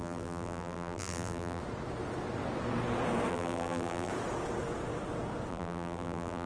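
Amtrak Capitol Corridor train pulling out of the station, its Amtrak California bi-level passenger cars rolling past with steady wheel-on-rail rumble. There is one sharp click about half a second in, and the rumble swells a little midway.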